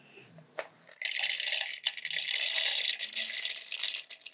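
Skinned raw peanuts pouring from a plate into a hand blender's plastic chopper bowl: a dense clatter of nuts hitting the plastic, starting about a second in after a single knock.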